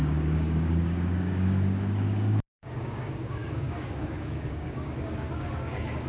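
Nissan Skyline R32's engine running loud and steady as the car slides sideways, rising slightly about two seconds in, then cut off abruptly. After that, the quieter, low sound of an early Chevrolet Corvette convertible's V8 running as it rolls past.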